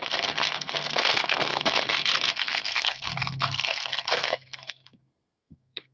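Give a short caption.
A plastic bag of LEGO pieces being emptied onto a tabletop: scattered clicks and crinkles of the bag.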